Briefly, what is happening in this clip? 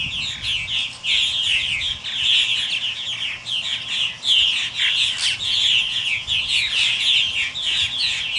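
A flock of purple martins calling together around their nesting houses: a dense, continuous chatter of many short, overlapping falling chirps.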